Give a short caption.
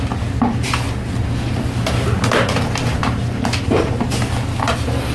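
Dachshund puppies scrabbling inside a flexible plastic tub: scattered scratches and light knocks of claws and paws against the plastic.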